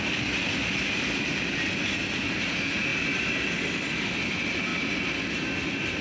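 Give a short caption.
Freight cars of a CSX mixed freight train rolling past on jointed track, with wheel-and-rail clatter and thin steady ringing from the wheels.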